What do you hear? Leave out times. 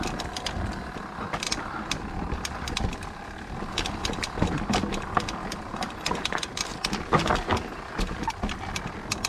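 Mountain bike riding down a rough singletrack: a steady rushing noise of tyres and wind with frequent sharp knocks and rattles as the bike goes over rocks and roots.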